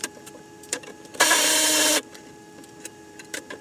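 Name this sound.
power drill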